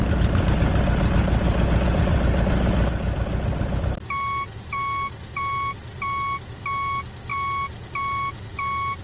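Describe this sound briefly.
Tractor engine running with a rapid, regular knock.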